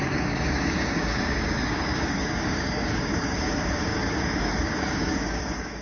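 Steady rush of river water pouring over a small weir and down a mill race: an even, pitchless noise that fades down near the end.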